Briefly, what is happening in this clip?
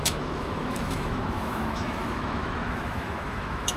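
Road traffic running steadily.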